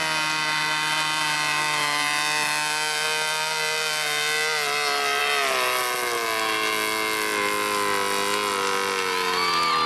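Small homemade tractor's engine running steadily under load as it climbs a dirt slope, its note dipping in pitch about halfway through and settling lower.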